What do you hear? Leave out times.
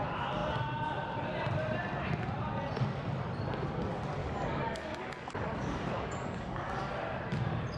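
A basketball being dribbled on a wooden sports-hall court during live play, with sneakers squeaking and players and spectators calling out, all echoing in the large hall.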